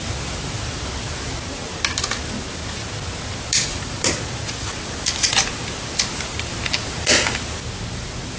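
Plastic building bricks clicking as they are handled and pressed onto a model: scattered sharp clicks, the loudest about seven seconds in.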